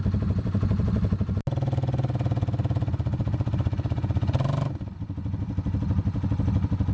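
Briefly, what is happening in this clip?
ATV engine running steadily with a few brief revs while one quad tows a stalled 2006 Honda TRX450R on a strap to bump-start it, the starter suspected to be the original and worn out.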